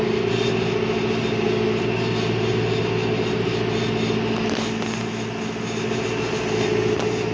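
John Deere 5100E tractor's diesel engine running at a steady speed, heard from inside the cab.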